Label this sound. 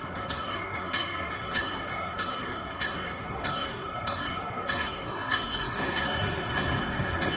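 tram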